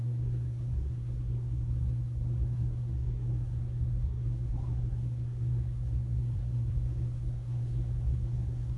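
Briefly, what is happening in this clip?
Kitchen tap running onto rice noodles in a bowl.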